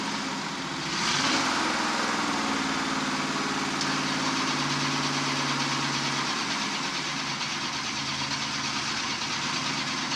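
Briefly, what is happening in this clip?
Hot rod roadster's engine revving.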